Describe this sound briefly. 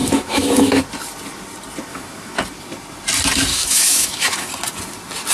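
Thin printed card being cut and handled.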